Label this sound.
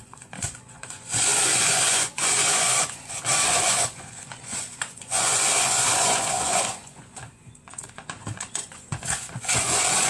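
food chopper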